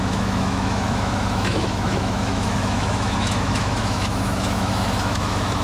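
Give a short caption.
A vehicle engine idling with a steady low hum, with a few clanks of scrap metal being handled off a trailer.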